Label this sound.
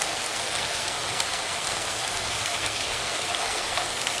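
rain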